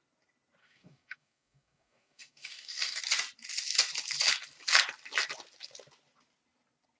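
Foil wrapper of a hockey trading-card pack being torn open and crinkled in the hands, in quick crackling bursts for about three and a half seconds, after a few faint taps of cards being handled.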